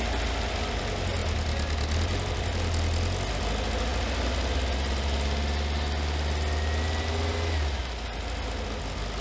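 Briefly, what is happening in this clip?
Classic Volkswagen Beetle's air-cooled flat-four engine run hard on a chassis dyno, revving up through the gears in a climbing pitch.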